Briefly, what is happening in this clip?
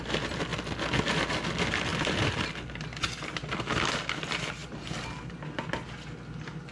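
A resealable plastic bag of shredded cheddar crinkling as the cheese is shaken out of it into a glass measuring cup. The rustling comes in bursts and is broken by scattered sharp clicks.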